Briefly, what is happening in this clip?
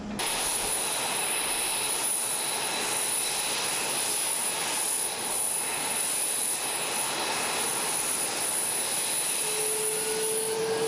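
Jet turbine whine and rushing hiss from F-22 Raptor fighters on the flight line, with a steady high whistle throughout.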